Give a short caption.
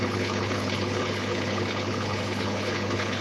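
Maximat metalworking lathe running steadily at about 240 rpm while a parting tool is fed slowly into the spinning workpiece, a constant motor and gear hum.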